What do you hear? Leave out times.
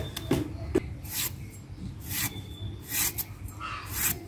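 A tomato being sliced on the upright blade of a boti, the Bengali standing knife: a run of short, faint cutting strokes.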